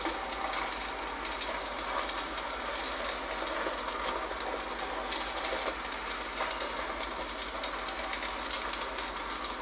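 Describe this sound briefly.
West Bend Stir Crazy popcorn popper running: its motor turns the stirring rod, which sweeps unpopped kernels around the heating plate with a steady clattering rattle over a low hum, and a couple of louder clicks. The kernels are still heating up and have not begun to pop.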